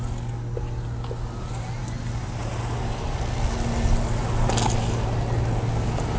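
Magic Mobility Frontier V6 power chair's two 800-watt front drive motors running as the chair drives across concrete: a steady low hum that slowly grows louder.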